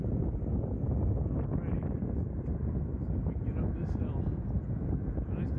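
Wind rushing over the microphone while riding a bicycle, a loud, steady rumble heaviest in the low end, with faint voice fragments in it.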